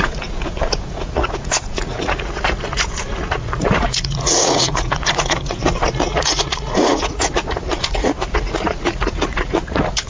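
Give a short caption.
Close-miked chewing of a mouthful of rice and braised food: a steady run of small wet clicks and smacks.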